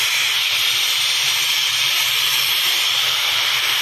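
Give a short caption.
ATR 72 airliner's turboprop engines running on the ground with the propellers turning: a steady high whine over a low hum.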